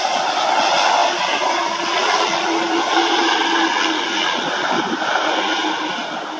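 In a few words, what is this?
turboprop aircraft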